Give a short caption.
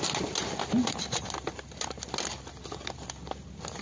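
Thin aluminium foil trays crinkling and crackling as hands press one tray down over another and crimp the foil edges together.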